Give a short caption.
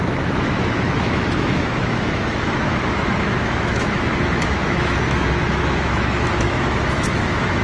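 Fire trucks' engines and pumps running steadily, an even, unchanging drone.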